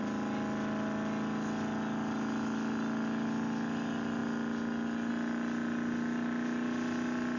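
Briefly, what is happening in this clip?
Drag-racing Pontiac Firebird's engine held at a steady high rpm on the starting line.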